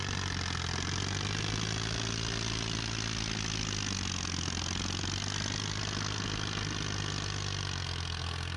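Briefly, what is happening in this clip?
Farm tractor diesel engines running steadily under load while dragging levelling blades through dirt, with slight rises and falls in engine pitch.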